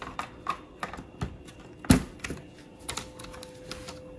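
Light clicks and taps from a plastic TV speaker housing being handled and pressed down onto the TV's metal chassis to seat its rubber grommets, with one louder knock about two seconds in.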